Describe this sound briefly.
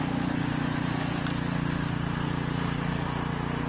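Two-stage snowblower's Briggs & Stratton engine running steadily under load as the machine clears snow.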